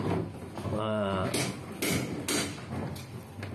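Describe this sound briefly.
A series of sharp knocks, about ten, unevenly spaced: a plywood ceiling panel being knocked and pressed back into its metal ceiling frame.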